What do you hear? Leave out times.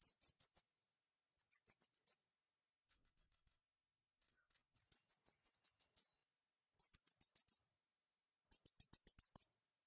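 Rapid, very high-pitched chirping in repeated short bursts separated by brief silences. Each burst is a fast trill of chirps, with no low cooing at all.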